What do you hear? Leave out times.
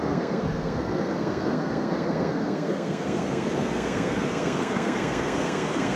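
Shallow mountain stream running over rocks and gravel riffles, a steady rushing of water.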